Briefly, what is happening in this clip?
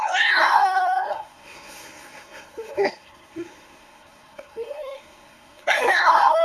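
A Shiba Inu howling and whining in calls whose pitch wavers up and down.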